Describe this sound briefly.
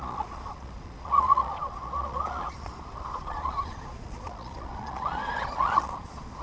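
Electric RC rock racer's motor whining in spurts, its pitch rising and falling with the throttle.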